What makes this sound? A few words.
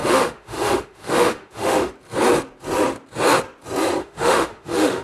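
hand saw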